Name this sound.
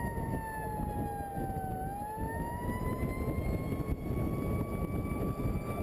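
fire truck siren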